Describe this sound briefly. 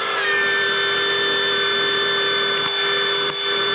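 Metal lathe running with a steady machine whine made of several tones.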